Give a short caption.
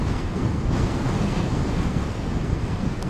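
2015 Suzuki GSX-S750 inline-four motorcycle riding along at road speed, a steady engine note under heavy wind rush on the handlebar-mounted camera's microphone.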